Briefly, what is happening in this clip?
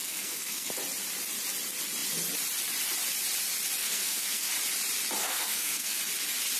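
Vegetable stuffing of carrot, capsicum and peas sizzling in a nonstick frying pan, a steady hiss, while mashed potato is stirred in. A steel spatula knocks and scrapes against the pan a few times.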